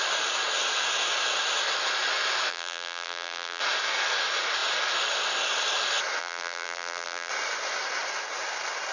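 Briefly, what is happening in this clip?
Handheld gas torch hissing steadily while soldering a steel fuel tank.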